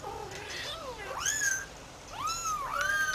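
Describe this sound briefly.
Very young kitten mewing over and over.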